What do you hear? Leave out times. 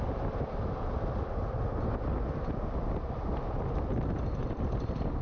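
Wind rushing over the microphone mixed with the steady road and engine noise of a Jeep driving.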